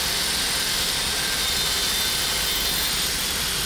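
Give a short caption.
Corded electric power drill running, boring into a wall.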